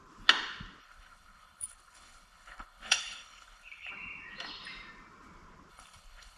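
Metal hand tools clinking against the primary clutch while a clutch-weight bolt is worked loose with an Allen wrench and socket: two sharp clinks about a second and almost three seconds in, with fainter ticks and a short squeak about four seconds in.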